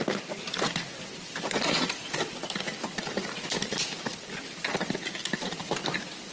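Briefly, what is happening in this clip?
Ice axe picks and crampon points striking and kicking into frozen waterfall ice: a string of irregular sharp ticks and crunches.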